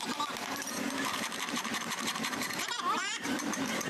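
Small farrier's hammer tapping horseshoe nails into a horse's hoof, a quick, even run of light sharp taps about seven a second, with a short break about three seconds in.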